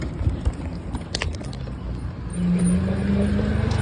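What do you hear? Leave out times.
Electric bike riding over asphalt: low road rumble and rattling, with wind on the microphone.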